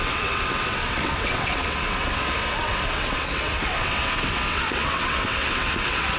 monheim, neustadt, ernst reuter platz
nachmittags am platz zwischen den wohnblöcken, schritte und baulärm
soundmap nrw:
social ambiences, topographic field recordings